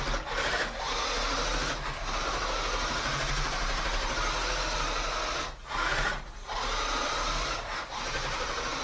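Small electric motor and gears of a vintage 1983 Radio Shack RC buggy running hard on a 2-cell LiPo in medium gear, its tires spinning and scrubbing on a hardwood floor. The motor cuts out briefly a few times as the throttle is let off.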